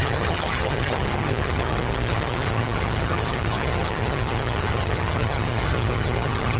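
Steady rush of river water flowing and lapping against concrete tetrapod blocks, under a low rumble, with a few light ticks of splashing in the first second.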